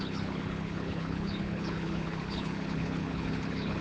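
A motor running steadily nearby, with an even low hum that does not change in pitch.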